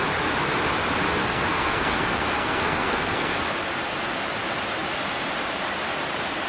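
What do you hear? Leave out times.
Whitewater rapids rushing through a rocky gorge.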